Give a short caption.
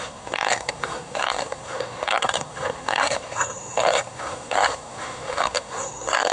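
Knife blade shaving a piece of resinous fatwood on a wooden stump.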